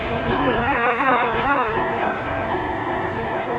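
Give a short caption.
Motorcycle riding through city traffic.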